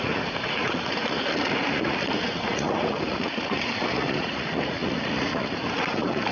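Mountain bike descending a dirt singletrack: wind rushing over the helmet or handlebar camera's microphone and tyres rolling on the dirt. Scattered sharp clicks and rattles come from the bike over bumps, with a louder burst of noise near the end.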